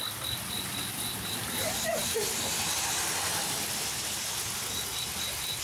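A cricket chirping steadily, about three high chirps a second. Partway through, a swelling hiss rises and hides the chirping for a few seconds before the chirps come back.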